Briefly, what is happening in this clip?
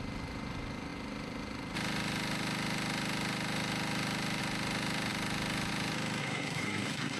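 Pressure washer units running steadily, with the high-pressure spray hissing against a helicopter's fuselage.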